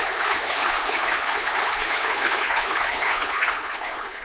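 Audience applauding, fading out over the last second or so.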